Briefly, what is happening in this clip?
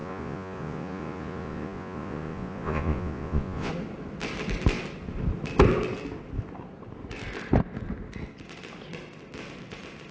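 Scattered knocks and bumps with stretches of rustling, over a steady room hum and faint indistinct voices.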